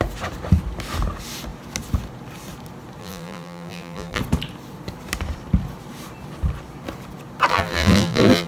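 An iPad in a folio case being handled on a wooden desk: scattered light taps, knocks and rustles as the case is folded into a stand, then a louder clatter of knocks and scraping about seven and a half seconds in.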